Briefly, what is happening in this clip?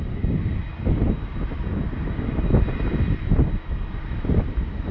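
Airbus A319CJ's twin CFM56 turbofans running at taxi power as the jet turns on the runway: a steady engine whine with a few held tones over a gusty low rumble.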